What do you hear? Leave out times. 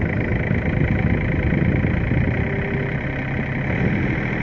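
John Deere 2720 compact tractor's three-cylinder diesel engine running steadily as the front-end loader works a compost pile.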